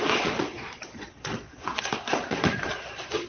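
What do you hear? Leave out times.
Scissors cutting and tearing through packing tape on a heavily taped cardboard parcel. Irregular scraping, rustling and ripping are broken by sharp snips.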